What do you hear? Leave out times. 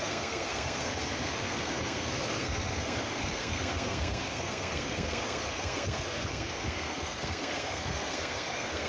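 Shallow mountain stream cascading fast over bare rock slabs, a steady rushing of water.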